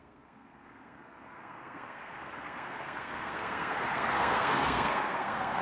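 BMW 6 Series Gran Coupe driving past: engine and tyre noise build steadily as it approaches, peak about four and a half seconds in as the car goes by, then turn duller and ease off a little as it pulls away.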